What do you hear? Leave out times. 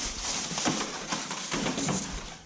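Cardboard, plastic wrap and foam packing being handled and pulled off a new fridge.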